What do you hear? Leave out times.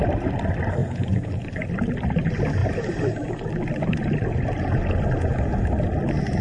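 Underwater sound picked up by a camera below the surface: a dense, muffled rumble of moving water.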